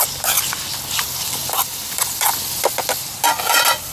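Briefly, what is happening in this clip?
Metal ladle scraping and clinking against an aluminium pot as partridge curry is stirred, with the meat frying and sizzling in the pot.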